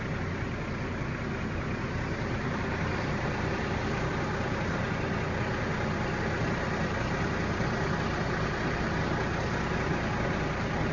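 Heavy truck's diesel engine idling steadily, heard from inside the cab.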